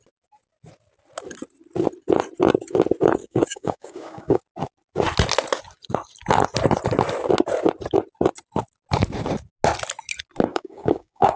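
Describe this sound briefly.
Fired terracotta clay from a broken clay pot being bitten and chewed close to the microphone: runs of rapid gritty crunches, broken by two short pauses.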